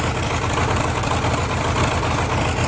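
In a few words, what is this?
aircraft engine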